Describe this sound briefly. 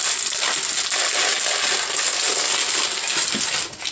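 Plastic wrappers of fun-size Butterfinger candy bars crinkling as they are torn open and peeled off by hand.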